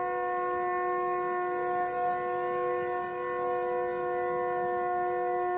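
A loud, steady, sustained horn-like tone, several pitches sounding together as one chord and held without a break, over a faint crowd murmur.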